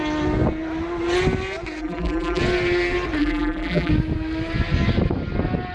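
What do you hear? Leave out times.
Racing motorcycle engines accelerating hard up through the gears. The pitch climbs, drops at each gear change and climbs again, over and over.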